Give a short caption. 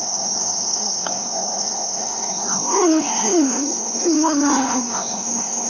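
A steady high-pitched insect chorus.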